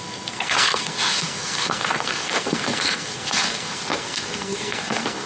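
Pages of a hardcover picture book being turned and the book handled: scattered soft paper rustles and light taps, all faint.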